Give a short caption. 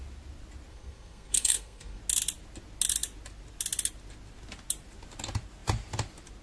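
Daiwa Coastal TWS 200HSL baitcasting reel's drag clicker clicking as braided line is pulled off the spool against the drag. Short tugs give brief clicks.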